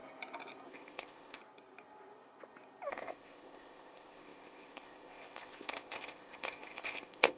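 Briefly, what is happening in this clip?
Brass compressed-air fittings handled and screwed together by hand: small metallic clicks and taps, with two louder knocks early on. Later comes a run of sharp metal clicks as an adjustable wrench is fitted to the brass fitting to tighten it.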